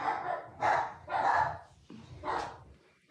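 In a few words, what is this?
dog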